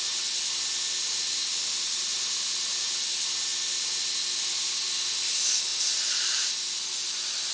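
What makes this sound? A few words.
belt grinder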